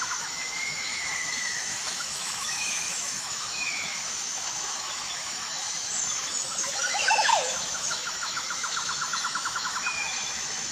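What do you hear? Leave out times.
Birds chirping and trilling over a steady, pulsing chorus of insects.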